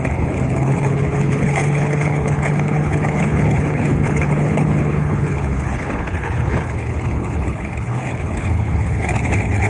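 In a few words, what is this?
snowmobile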